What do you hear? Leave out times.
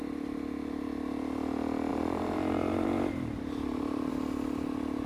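Suzuki DR-Z400E's single-cylinder four-stroke engine running under way.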